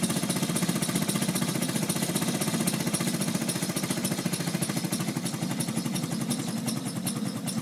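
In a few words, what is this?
steam engine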